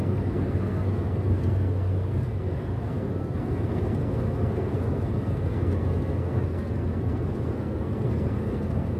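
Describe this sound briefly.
Steady road and engine noise heard inside a car cruising at highway speed.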